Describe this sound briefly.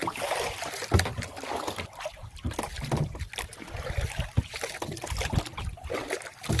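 Water splashing and lapping against the hull of a small wooden outrigger canoe as it is paddled, with irregular splashes and knocks and no engine.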